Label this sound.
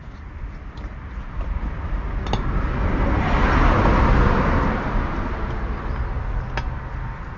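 car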